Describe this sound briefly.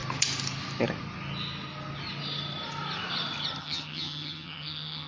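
Handling clicks of a motorcycle side panel.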